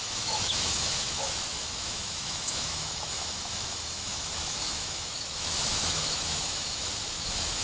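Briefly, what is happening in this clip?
Outdoor rural ambience: a hissing rustle that swells and fades several times, with a few faint clicks.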